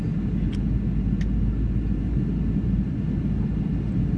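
Cabin noise of a Boeing 737-700 airliner in flight on descent: a steady low rumble of its engines and the airflow around it. Two faint ticks sound about a second in.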